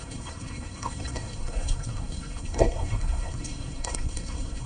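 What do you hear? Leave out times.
Oil sizzling and crackling in a pan as egg-dipped bread fries.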